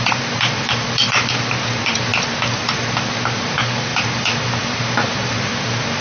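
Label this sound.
wooden spoon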